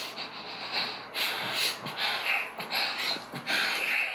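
A person whispering in short breathy bursts, with no clear words.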